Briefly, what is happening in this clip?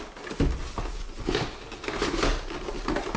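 Cardboard box being opened by hand and a clear plastic packaging tray pulled out.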